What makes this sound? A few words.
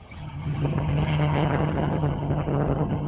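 rally car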